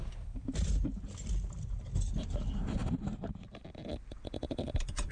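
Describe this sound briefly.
Keys jangling, with knocks and rustling as someone gets into a car seat and handles the cabin.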